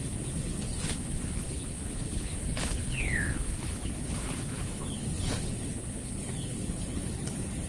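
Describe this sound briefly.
Backyard farm ambience: chickens and small birds calling now and then, a few short falling calls and quick chirps, over a steady low rumble, with scattered faint clicks.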